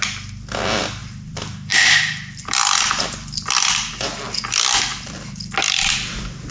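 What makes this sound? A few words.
ratchet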